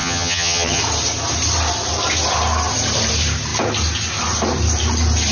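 Handheld shower head spraying water in a bathtub while a small dog is rinsed and scrubbed: a steady hiss of running water with a low hum underneath. There are two short knocks a little after the middle, and the sound cuts off abruptly shortly before the end.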